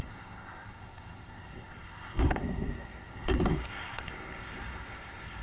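Steady wind rushing over a hand-held action camera's microphone in paraglider flight, with two louder gusts or handling knocks near the middle and a few small clicks.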